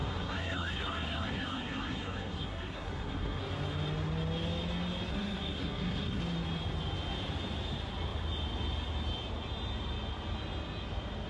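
Motorcycles and cars of a convoy driving past, their engines rising in pitch as they go by over steady road noise. A rapid warbling siren-like horn sounds for about two seconds near the start.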